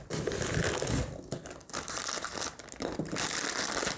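Packaging crinkling and rustling as a statue accessory is unwrapped from its wrapping, in irregular bursts that grow louder and busier near the end.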